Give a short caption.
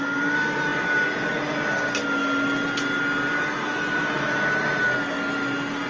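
Riccar R10S SupraLite upright vacuum cleaner running on carpet: a steady motor whine over a rushing airflow, its pitch dipping slightly now and then as it is pushed along.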